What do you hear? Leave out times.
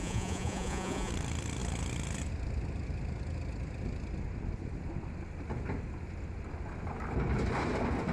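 Heavy diesel machinery running steadily as a LiuGong 924E excavator digs and loads rock.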